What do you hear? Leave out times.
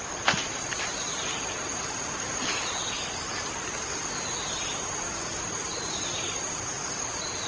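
Insects chirring steadily in a continuous high trill.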